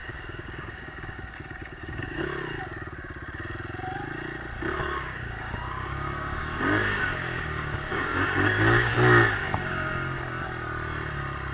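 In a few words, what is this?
dirt bike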